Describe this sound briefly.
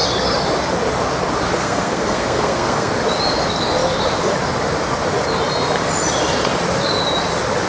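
Small songbirds giving scattered short, high chirps and trills over a steady rushing background noise.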